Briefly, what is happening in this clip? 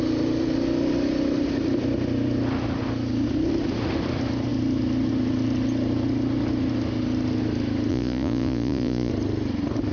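Yamaha Raptor 700 ATV's single-cylinder four-stroke engine running steadily while the quad is ridden along a dirt track, its pitch mostly level with small rises and dips.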